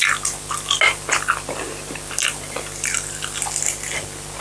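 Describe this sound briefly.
A person chewing fried fish and rice with the mouth close to the microphone: a string of short, irregular wet clicks and smacks.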